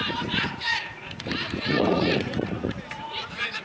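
People talking outdoors: speech that the recogniser did not write down, likely in Japanese.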